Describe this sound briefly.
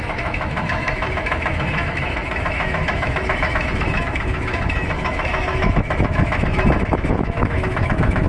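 Motorboat engine running steadily with a fast, even knocking beat.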